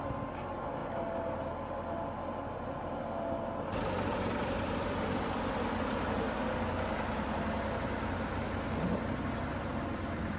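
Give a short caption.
Massey Ferguson 385 tractor's diesel engine running under load with a steady wavering whine while its rear-mounted crane works a clamshell bucket.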